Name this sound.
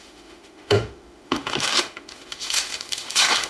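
card pack wrapper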